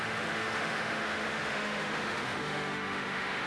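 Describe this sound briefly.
Aerobatic biplane's piston engine and propeller running at high power under manoeuvre, with rush of air, the pitch shifting a little.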